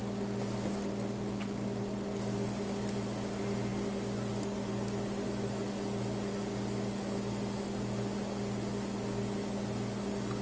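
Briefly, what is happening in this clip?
Steady mechanical hum with a low, evenly pulsing drone and a few faint clicks.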